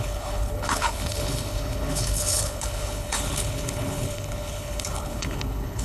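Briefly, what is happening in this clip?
Potato-stuffed paratha sizzling on a tawa over a wood fire, with a metal spatula scraping and tapping the pan now and then.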